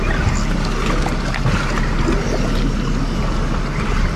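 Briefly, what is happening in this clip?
Yamaha outboard motor idling in neutral, a steady low hum under the wash of water against the boat and wind on the microphone.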